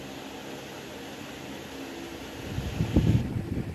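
Steady mechanical hum like a running fan. About three seconds in comes a short burst of loud low rumbling and knocks.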